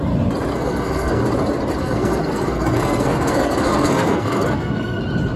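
Roller coaster train running along RMC I-Box steel track on a wooden support structure: a steady rumble that grows louder for a moment about three and a half seconds in.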